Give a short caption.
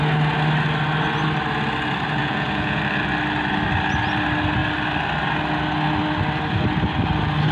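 Diesel engines of Massey Ferguson tractors and a tracked excavator running steadily together at a constant pitch.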